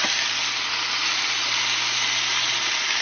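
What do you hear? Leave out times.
Chunks of beef searing in a hot cast-iron skillet.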